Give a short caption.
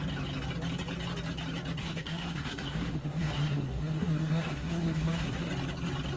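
Custom hot rod's V8 engine idling just after start-up, with a few light revs that make the note waver up and down.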